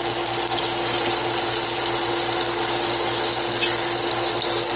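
Steady hiss of hot oil sizzling in a frying pan, with a constant low hum underneath.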